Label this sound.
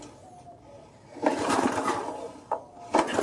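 pull starter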